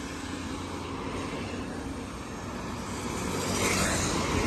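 Road traffic passing on a two-lane road, tyres and engines in a steady rumble; a white minibus drives past close, the noise swelling about three to four seconds in.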